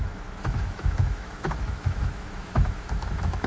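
Typing on a computer keyboard: a word typed out as irregular key clicks.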